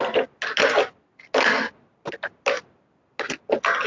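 A run of short, irregular clicks and rustles with dead silence between them.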